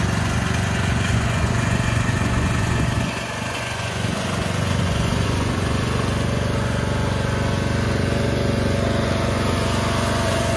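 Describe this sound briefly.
Toro riding lawn mower's Briggs & Stratton Intek 20 hp engine running steadily.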